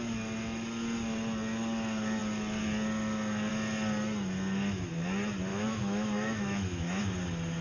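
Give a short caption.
Snowmobile engine running under throttle, its pitch rising and falling as the rider speeds up and eases off.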